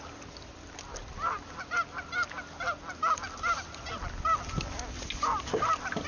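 Geese honking: a long series of short calls, about three a second, coming thickest after about one and a half seconds in.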